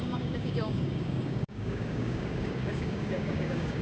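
Steady low rumble of outdoor background noise, with a momentary break in the sound about one and a half seconds in.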